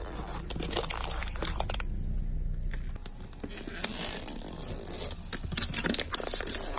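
A car tire rolling slowly over toys and crushing plastic dome cups packed with foam-bead slime, with crackling, crunching and scraping as the plastic gives way and the beads are squashed. The car's engine rumbles low underneath.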